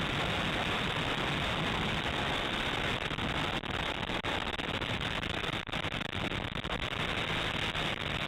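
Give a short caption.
Onboard sound of a Ducati 888's 90-degree V-twin engine running at a fairly steady pitch, smothered in heavy wind rush on the microphone and heavily overloaded.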